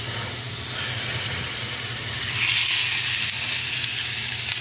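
Seasoned chicken pieces sizzling in hot olive oil in a large cast-iron skillet as they are laid in. The sizzle grows louder about two and a half seconds in.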